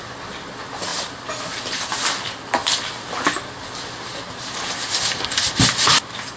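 A cardboard box holding a bench grinder is set down on a workbench with two heavy thumps close together about five and a half seconds in. Before that come scattered light knocks and rustles.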